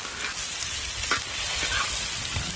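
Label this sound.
frying food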